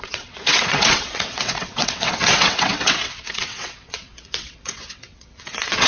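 Paper instruction sheet being handled, crinkling and rustling with small clicks in irregular spells, a quieter pause midway.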